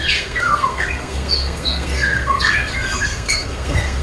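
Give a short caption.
White-rumped shamas chirping and calling: short, varied whistled notes, some rising and some falling, scattered throughout, over a low steady hum.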